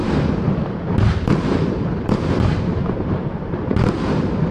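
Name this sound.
fireworks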